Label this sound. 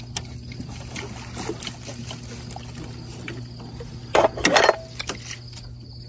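machine hum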